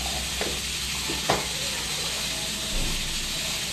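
Steady hiss of a pan cooking on the stove, with two light plastic clicks as a small food-processor bowl is handled.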